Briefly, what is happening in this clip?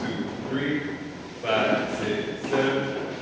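A man's voice talking throughout, with thuds of dance steps on a wooden floor.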